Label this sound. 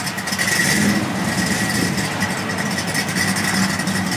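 car engine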